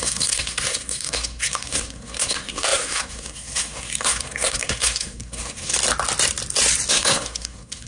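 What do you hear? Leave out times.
Clear plastic packaging crinkling as beading supplies are handled and unwrapped.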